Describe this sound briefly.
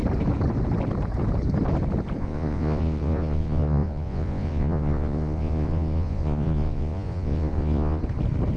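Heavy wind noise buffeting the microphone of a camera on a mountain bike, over the rumble of knobby tyres rolling on a dirt road. Frequent small knocks and rattles come from the bike jolting over the bumps.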